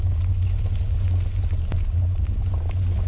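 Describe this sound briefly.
Steady, loud low rumble of wind buffeting and vibration on a handlebar-mounted camera as a mountain bike rolls along a dirt forest trail, with scattered small clicks and rattles from the bike over bumps.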